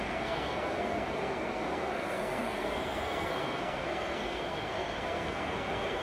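A vehicle engine running steadily with no change in pitch or level.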